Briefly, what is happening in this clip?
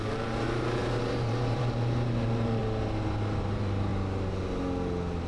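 Mk1 VW Rabbit's turbodiesel engine pulling the car along under load, heard inside the cabin.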